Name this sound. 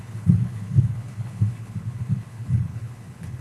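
podium handling noise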